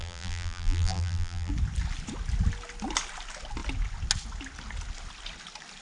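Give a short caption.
Water lapping and trickling against a small fishing boat.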